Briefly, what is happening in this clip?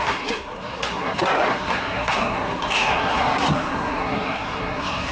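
Kitchen work noises around large cauldrons of soup: several sharp knocks and clatters at irregular intervals, over a steady background hiss.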